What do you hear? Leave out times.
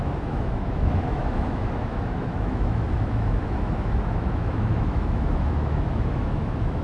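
Train running on the elevated railway overhead.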